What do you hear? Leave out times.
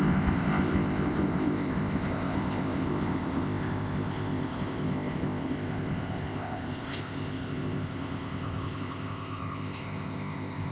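New York City subway train running.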